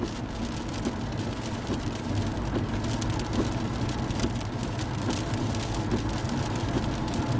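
Rain striking the windshield and roof of a moving car, many small irregular taps over a steady low rumble of the engine and tyres on a wet road, heard from inside the cabin.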